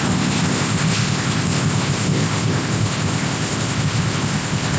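Heavy rain falling steadily, an even rushing noise with a steady high hiss over it.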